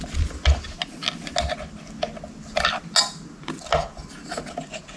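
Small metal clicks and taps, with light scraping, as a circlip is pried off a snowmobile recoil starter's centre post and the starter's metal and plastic parts are handled. The clicks come irregularly, the sharpest a little under a second in and again around four seconds in.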